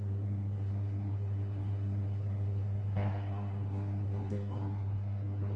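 Faema E98 UP espresso machine's pump running with a steady low hum while a double shot is pulled during volumetric calibration.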